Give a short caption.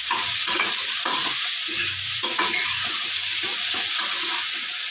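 Cluster figs, onion and spices frying in oil in a stainless steel pan, with a steady sizzle.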